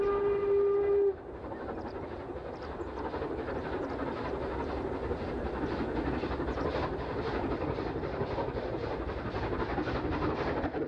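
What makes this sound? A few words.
steam whistle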